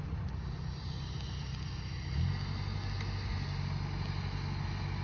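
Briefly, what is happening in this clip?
A farm machine's engine running loudly.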